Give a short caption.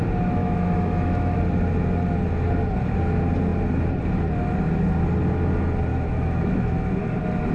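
Unimog U1400's diesel engine running steadily under load while it pushes a front-mounted snowplow through snow. A higher whine comes and goes over the engine note.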